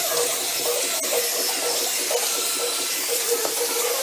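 Pressure washer wand spraying water and foam onto the aluminum drop box casing: a steady hissing spray.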